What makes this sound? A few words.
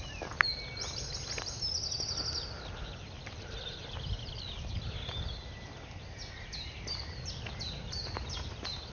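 footsteps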